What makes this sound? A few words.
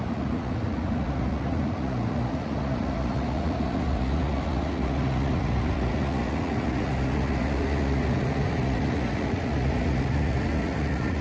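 diesel train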